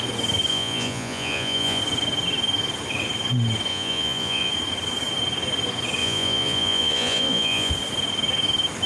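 Crickets at night: one holds a steady, unbroken high trill while another chirps about once a second. A brief low thump comes about three and a half seconds in.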